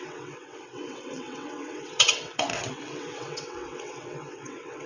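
Two sharp knocks on a steel mixing bowl, about half a second apart, roughly two seconds in, over a faint steady hum.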